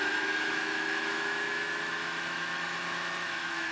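A car's engine and twin-pipe exhaust running steadily for a roadside noise-level measurement, comes in suddenly and eases slightly lower in pitch near the end. The exhaust was suspected of being too loud but measured within the legal limits.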